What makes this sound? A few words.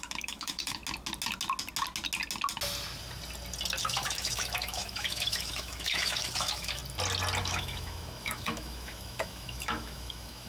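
egg beating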